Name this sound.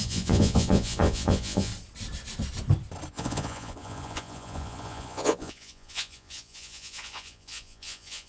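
power drill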